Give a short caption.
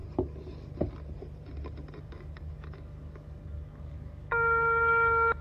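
1960s landline telephone.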